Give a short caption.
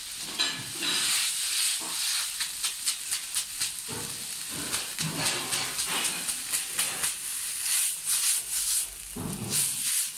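Water sizzling and hissing into steam on a hot cast-iron dosa griddle as a broom is swept briskly back and forth across it, giving a rapid, irregular run of scratchy strokes. The water is sprinkled on to bring the iron's heat right before the batter is poured.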